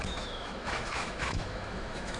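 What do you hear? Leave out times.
A tarot deck being shuffled overhand by hand.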